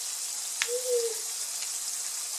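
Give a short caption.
Shredded tilapia deep-frying in hot oil in a wok.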